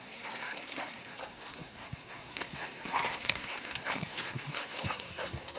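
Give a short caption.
Irregular crunching steps on loose gravel, paws and feet scuffing the stony ground.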